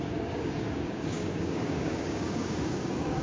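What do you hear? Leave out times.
KRL Commuter Line electric multiple-unit train running: a steady rumble with faint steady tones over it.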